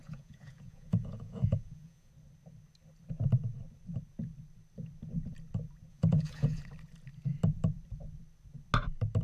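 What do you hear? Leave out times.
Sea water lapping and slapping against the plastic hull of a Hobie Outback kayak, a continuous low wash that swells irregularly, with scattered knocks and small splashes.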